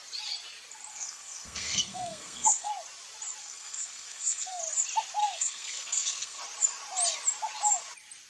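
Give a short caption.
Several birds chirping and calling.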